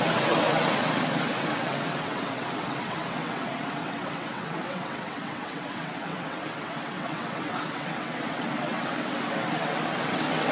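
Small birds chirping in short, high notes repeated irregularly over a steady outdoor background hiss.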